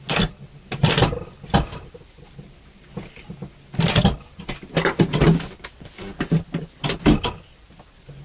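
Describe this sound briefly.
Irregular light clicks, taps and knocks from handling fabric and small tools at a sewing machine.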